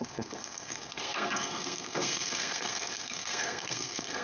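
Beef fat sizzling as a tied roast beef sears on a hot cast-iron grill grate, with a few clicks of steel tongs early on. The sizzle gets louder a little before halfway through.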